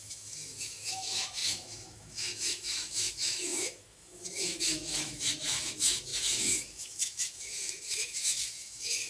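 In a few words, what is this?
steel wool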